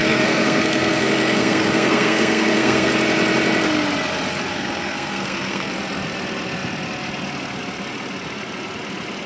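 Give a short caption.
Volkswagen 1.8T turbocharged four-cylinder engine idling steadily on a cold start.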